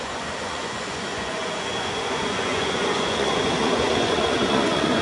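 PKP Intercity Stadler FLIRT (ED160) electric multiple unit running in along the platform. Its sound grows steadily louder as it draws close, with a steady high whine over the running noise.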